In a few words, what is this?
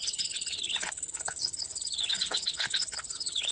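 bird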